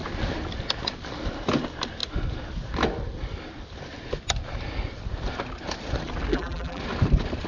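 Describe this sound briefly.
Giant Trance 29 mountain bike riding over a trail of dry fallen leaves: tyres crunching and rustling through the leaves, with scattered clicks and knocks from the bike over the ground.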